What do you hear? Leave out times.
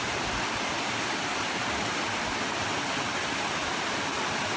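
Mountain stream running over rocks and a small cascade into a pool: a steady, even rush of water.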